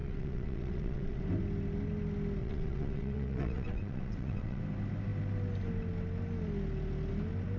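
Backhoe's diesel engine running steadily under load, with a whine that wavers up and down in pitch as the hydraulics are worked.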